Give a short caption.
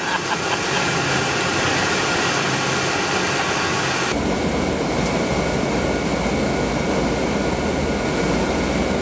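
Steady engine and airflow noise inside a KC-135R Stratotanker in flight.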